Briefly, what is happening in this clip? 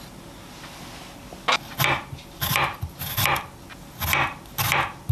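Kitchen knife slicing garlic cloves thinly on a wooden cutting board.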